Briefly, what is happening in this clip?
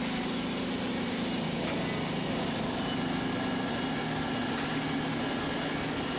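2002 Hanwha SL-20HP Swiss-type CNC lathe running under power: a steady mechanical hum with a thin, high-pitched whine above it.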